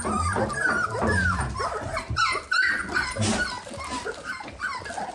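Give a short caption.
Three-week-old Dalmatian puppies squeaking and whimpering, many short high yips overlapping.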